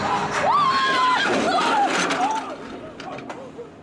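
People yelling and screaming in long, gliding cries, with a few sharp clanks. It gets quieter after about two seconds.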